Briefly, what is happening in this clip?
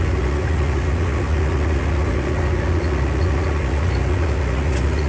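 IMT 539 tractor's three-cylinder diesel engine running steadily, heard from inside the cab.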